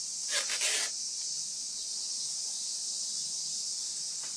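Steady high-pitched shrilling of summer cicadas, with a short run of rasps about half a second in from the zipper of a hanging mesh drying net being pulled shut.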